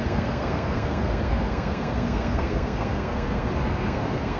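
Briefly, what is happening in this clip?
TTC Flexity Outlook streetcar passing along a city street amid traffic.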